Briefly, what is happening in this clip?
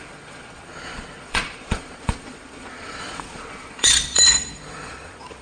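Metal clicks and clinks from spanners and engine parts being handled at a diesel engine's injectors.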